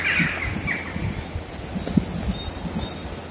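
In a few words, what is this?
spoon in soil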